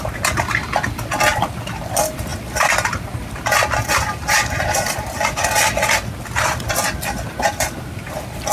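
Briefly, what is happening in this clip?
Shiloh Shepherd dogs eating chicken from bowls: faint, irregular chewing, licking and bowl clicks.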